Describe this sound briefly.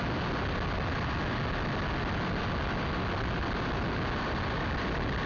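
BMW F800ST motorcycle riding at road speed, heard through a camera mounted low on the bike: a loud, steady rush of wind and road noise over the microphone, with the 798 cc parallel-twin engine running underneath.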